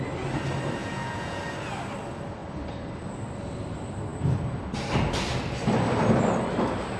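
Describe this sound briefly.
Factory machine noise in a car body shop: a steady hum of assembly-line robots and conveyors.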